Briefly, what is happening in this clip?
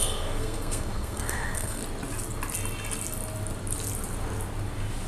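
Wet eating sounds from eating rice and curry by hand: fingers squishing and mixing the rice on a steel plate, and chewing with lip smacks, as scattered small wet clicks.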